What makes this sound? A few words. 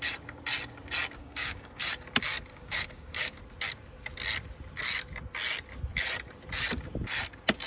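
ratchet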